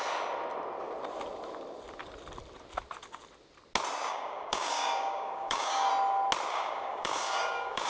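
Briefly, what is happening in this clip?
Gunshots.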